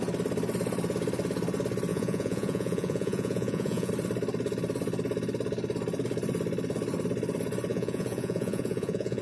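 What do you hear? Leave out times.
Engine of the vehicle being ridden in, running at a steady speed with a constant-pitched drone and road noise, heard from on board while driving.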